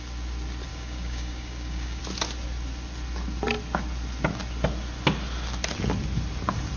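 Scattered knocks and taps on a wooden stage-prop door, several in quick succession about halfway through, over a steady low electrical hum.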